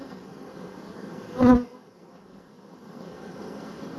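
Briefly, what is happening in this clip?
Honeybees buzzing from an opened hive while a frame covered in bees is lifted out: a low, wavering hum.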